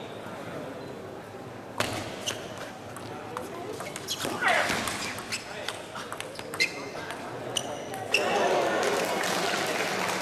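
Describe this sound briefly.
Table tennis rally: the ball clicks sharply off the bats and the table in an irregular string of hits.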